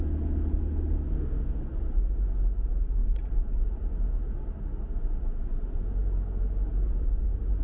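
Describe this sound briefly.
Car driving on a city road: a steady low rumble of engine and tyre noise.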